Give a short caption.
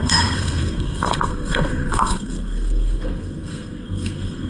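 Spoon or utensil clinking and knocking against a bowl while the minced-chicken burger mixture is mixed.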